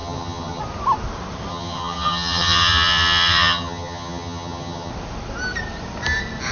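Wild birds calling over quiet marsh background: one drawn-out call of more than a second that grows louder and cuts off sharply about three and a half seconds in, with a short chirp before it and a few brief chirps near the end.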